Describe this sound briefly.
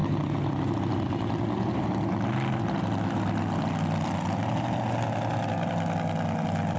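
Mega mud truck engines running and revving as the trucks drive, the pitch repeatedly swelling and falling with the throttle.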